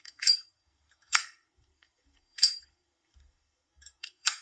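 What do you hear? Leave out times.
Zippo lighter's hinged metal lid being flipped open and snapped shut.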